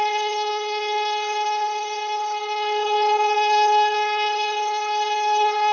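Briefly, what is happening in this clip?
Hörmann HLS 273 pneumatic high-power siren sounding the German all-clear ('Entwarnung') signal.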